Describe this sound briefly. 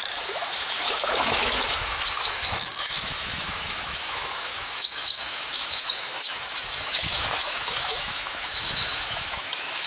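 Small birds chirping in short repeated phrases over the soft rush of a flowing river.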